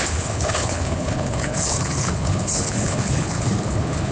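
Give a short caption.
Shattered tempered glass crunching and clinking in short irregular scrapes, over a steady low rumble and a faint steady hum.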